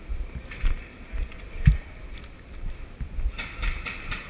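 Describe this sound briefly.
Footsteps and gear movement of a player walking on a concrete walkway, heard as irregular low thumps.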